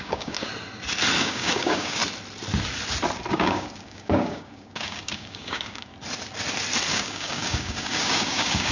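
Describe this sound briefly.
Handling a cardboard box and a thin plastic bag: a few knocks and scrapes as the puzzle is taken out of the box.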